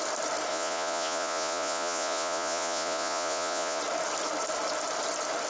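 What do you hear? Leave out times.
Water running steadily from a tap in a constant stream, an even splashing hiss.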